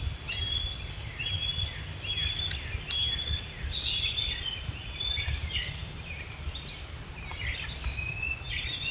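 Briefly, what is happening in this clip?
Small birds chirping and singing in quick overlapping phrases over a low steady hum. It comes in two stretches.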